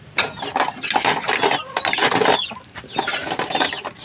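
Chickens clucking, mixed with many short, sharp clicks and knocks.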